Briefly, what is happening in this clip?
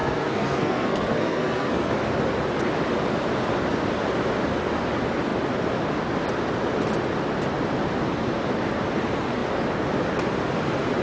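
Sea surf rushing steadily: an even, unbroken noise of waves on the shore.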